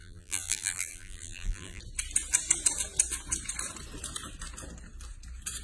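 Piglet sucking at a milk bottle's teat, giving quick sharp clicks in irregular runs of several a second. A faint low hum underneath.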